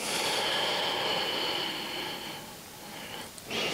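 A woman's audible breathing, faint: one long breath of about two and a half seconds, a pause of about a second, then the next breath starting near the end.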